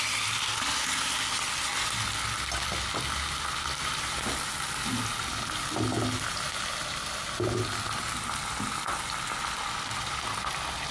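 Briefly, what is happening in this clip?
Marinated chicken breast frying in hot olive oil in a stainless-steel pan. A few clinks and a short lull come first.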